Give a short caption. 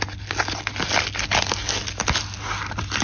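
Soap bar wrappers being torn open and crinkled by hand. The rustling and tearing come in bursts with quieter pauses between them, and a few single light knocks fall in the pauses.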